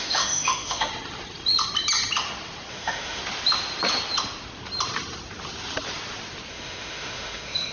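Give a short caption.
Spider monkeys giving agitated calls.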